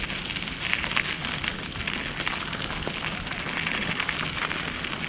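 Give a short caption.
Wind buffeting the microphone as a steady low rush, with the short, irregular footfalls of a runner on a park trail.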